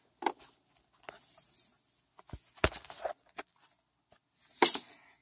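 Handling noise of plastic pet toy figurines being moved by hand: scattered light taps and clicks, with two low thumps about two and a half seconds in and a brief rustle near the end.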